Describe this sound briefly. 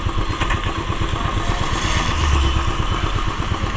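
Motorcycle engine running at steady, low revs on a slow downhill ride, under an even hiss of wind and wet road.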